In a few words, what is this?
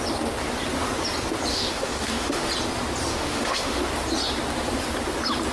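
bird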